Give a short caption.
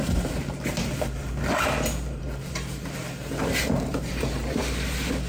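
Cloth tote bag being handled and packed: fabric rustling and rubbing in several short bursts over a steady low hum.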